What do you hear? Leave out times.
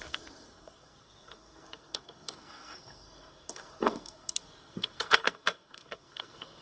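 Irregular clicks, taps and light rattles of rubber hoses and plastic fittings being handled and worked loose around the intake manifold cover of a BMW 320d E46 diesel. They come in several bunches.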